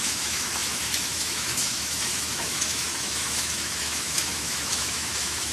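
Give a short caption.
Steady rain falling on wet paved ground and puddles: a continuous hiss with many small drop ticks.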